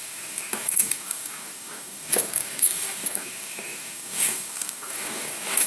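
Two dogs, a Siberian Husky and a Miniature Pinscher, play-wrestling on a bed: short metallic jingles of collar tags about a second in, twice around two and a half seconds, and near the end, over soft rustling of bedding and mouthing.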